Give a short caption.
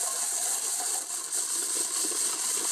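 Wet gravel churning and rattling as a Rotapan gold-recovery sieve pan is spun on top of a bucket, flushing the material with water.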